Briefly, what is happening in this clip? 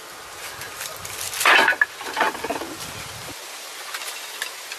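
Wooden sticks and poles knocking and clattering as they are handled and laid across a pole frame, with rustling between.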